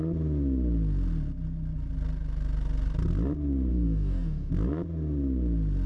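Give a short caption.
Mazda MX-5 ND four-cylinder engine through an Ulter-Sport centre-exit sports exhaust with an electric bypass valve, heard at the tailpipes.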